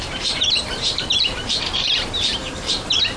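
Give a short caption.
Garden birds chirping and calling.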